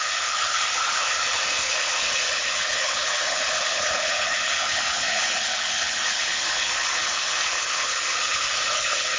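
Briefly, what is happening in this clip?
Two-post hydraulic car lift lowering a car: a steady hiss of fluid bleeding back through the lowering valve, with a faint wavering whine in it.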